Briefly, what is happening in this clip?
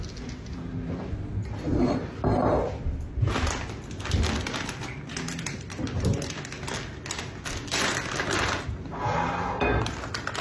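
Kitchen handling sounds: irregular clinks and knocks of dishes and utensils, with the crinkle of a plastic bag of shredded cheese being cut open and handled.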